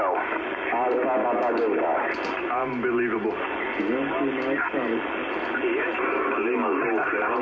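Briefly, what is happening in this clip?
Single-sideband amateur-radio voices from a Yaesu FRG-7700 communications receiver tuned to 14.302 MHz: several stations calling over one another in a pile-up, unintelligible, with the narrow radio sound cut off above about 3 kHz.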